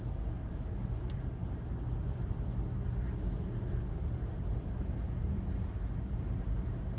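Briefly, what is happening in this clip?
Steady low road rumble heard inside a car's cabin while driving at motorway speed: tyre and engine noise.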